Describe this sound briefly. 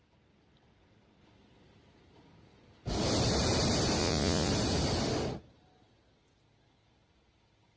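Hot air balloon's propane burner firing in repeated blasts.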